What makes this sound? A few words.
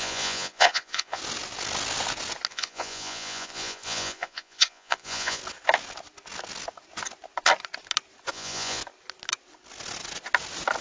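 cloth rubbing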